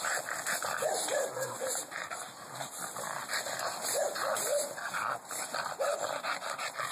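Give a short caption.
Boston terriers playing over a beach ball in a shrub, giving short whimpers and yips now and then over a busy crackle of rustling leaves and branches.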